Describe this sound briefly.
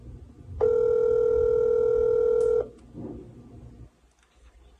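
Telephone ringback tone of an outgoing call that is still ringing, unanswered.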